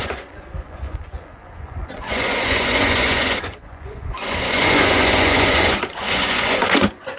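A TYPICAL industrial lockstitch sewing machine stitches a narrow pintuck in cotton fabric. It runs in three short bursts with brief stops between them, and a faint high motor whine rides on each run. A few clicks of the cloth being handled come near the end.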